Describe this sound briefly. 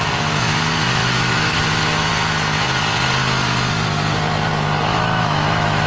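Small engine of a Mini Brutus ride-on roller running steadily as the roller compacts tilled soil.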